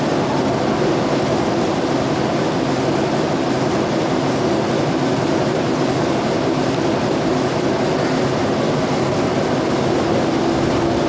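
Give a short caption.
Yitai needle loom weaving zipper tape, running steadily with an even, dense mechanical noise.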